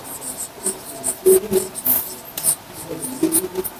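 Marker pen writing on a whiteboard: a series of short, faint squeaks and scratches, one per stroke.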